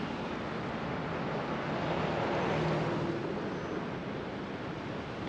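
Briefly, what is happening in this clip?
Busy city street traffic: cars driving past one after another, with tyre and engine noise swelling and fading as each vehicle goes by.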